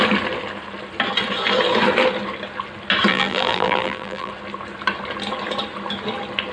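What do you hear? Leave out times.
Metal spoon stirring mutton and broth in an open aluminium pressure cooker: repeated scrapes and clinks against the pot, with some sloshing of liquid.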